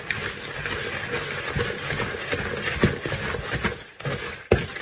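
Wooden spoon stirring crushed digestive biscuits and raisins into a thick melted chocolate mixture in a mixing bowl: a steady scraping with irregular knocks of the spoon against the bowl, the sharpest a little before the end.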